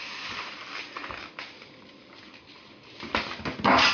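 A hand broom brushing and rustling on a tatami mat: a few faint scratches in the first second or so, then several short swishes near the end, the loudest about four seconds in.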